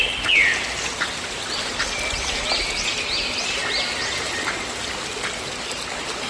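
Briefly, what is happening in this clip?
Small shallow stream running steadily over stones.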